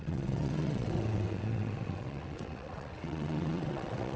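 A golf cart running as it drives along, with a steady low drone that gets louder just after the start and again a little past three seconds in. A short click sounds about halfway through.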